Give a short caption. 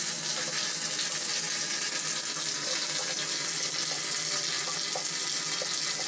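Water flowing under mains pressure through an under-sink water filter system, a steady rushing hiss.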